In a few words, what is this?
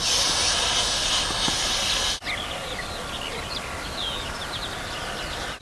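crickets, birds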